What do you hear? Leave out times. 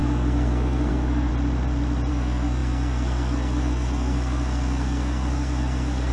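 Rotax 912 iS flat-four engine and propeller of an Airwolf paratrike running steadily on the ground.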